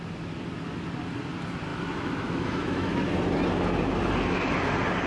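A motor vehicle passing by: engine hum and rushing noise that swell to their loudest about three and a half seconds in, then fade.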